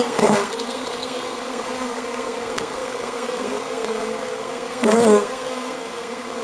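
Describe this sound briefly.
Steady hum of a mass of honey bees flying around a hive just filled from a package.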